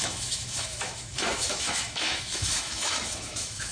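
Paper receipts and inserts rustling as they are flipped through and handled, in several short swishes, the loudest about two seconds in.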